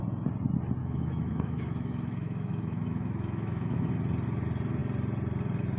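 A small lawn mower engine running steadily at a constant speed, with a few brief knocks about half a second in.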